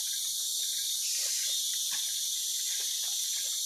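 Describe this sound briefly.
Steady, dense high-pitched chorus of tropical forest insects, with faint light clicks underneath.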